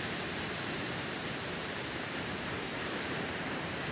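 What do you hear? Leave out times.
Waterfall at close range, pouring into its plunge pool: a steady, loud rush of falling water.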